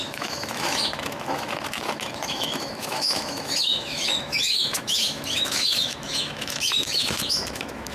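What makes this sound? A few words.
lovebird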